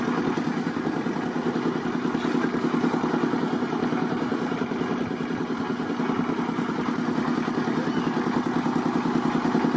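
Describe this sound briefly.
An engine running steadily at a constant speed, a low hum with fast, even firing pulses.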